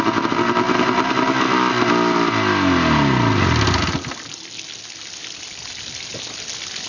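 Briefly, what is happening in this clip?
Suzuki DT-40 two-stroke outboard running steadily on the trailered skiff.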